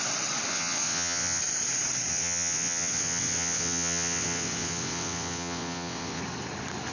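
High-pressure water jets from an ENZ Bulldozer sewer-jetting nozzle spraying out across wet gravel and rock: a loud, steady hiss of spray over the low hum of the jetter truck's engine driving the pump. The hiss eases off over the last few seconds.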